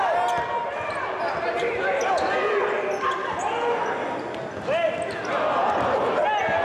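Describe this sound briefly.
Live basketball game sound echoing in a large, mostly empty arena: the ball bouncing on the hardwood, short squeaks and knocks of play, and players and coaches calling out.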